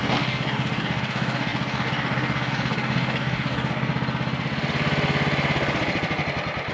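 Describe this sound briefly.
Portable band sawmill's small gas engine running steadily, with sharp wooden knocks of sawn boards being handled and stacked.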